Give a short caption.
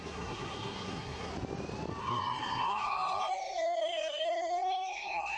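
Police siren wailing.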